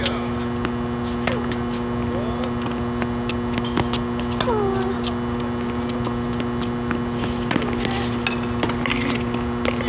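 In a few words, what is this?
tennis ball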